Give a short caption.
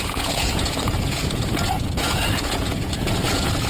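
Mountain bike descending a rough dirt trail at speed: steady wind rush on the microphone and tyre noise, with the bike clattering and knocking over bumps and roots.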